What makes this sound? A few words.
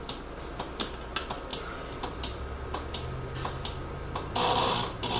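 keypad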